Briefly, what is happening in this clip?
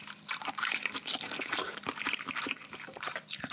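Close-miked wet eating sounds: spicy cold buckwheat noodles (bibim naengmyeon) in sauce and broth being slurped in several long pulls, with wet chewing and mouth clicks in between.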